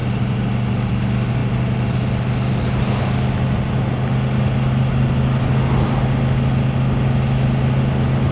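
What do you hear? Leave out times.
Yamaha MT-10's crossplane inline-four engine running at a steady cruise.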